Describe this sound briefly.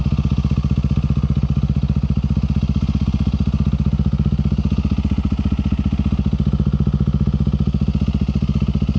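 KTM 350 EXC-F's single-cylinder four-stroke engine on a forest trail, revving up and down in short bursts, with a few sharp knocks.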